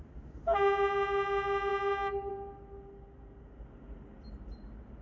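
A locomotive horn sounds one long steady note about half a second in, held for about a second and a half, then echoes away. A few faint high chirps come near the end.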